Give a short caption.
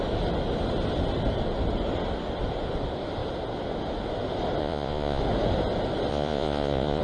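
Sea surf washing and foaming against the rocks below, with wind on the microphone. The wash swells and eases in slow surges.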